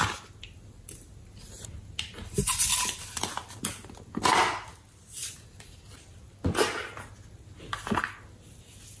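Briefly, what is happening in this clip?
Hands handling small plastic clay containers over a glass bowl of slime.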